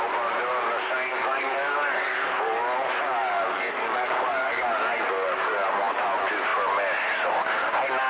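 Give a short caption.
CB radio receiving skip on channel 28: several distant stations talk over one another, garbled, with steady heterodyne whistles where their carriers beat.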